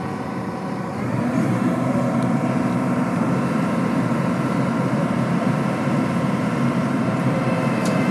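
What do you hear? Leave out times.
John Deere combine harvester running in the field, its engine and machinery a steady drone with several held tones.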